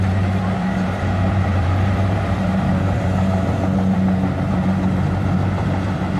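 Kubota DC-70Plus combine harvester running steadily while cutting rice, its diesel engine giving an even low hum.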